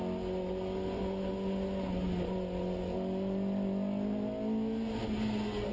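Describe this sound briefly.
Opel Kadett C hillclimb race car's engine running hard at high revs, heard from inside the cabin.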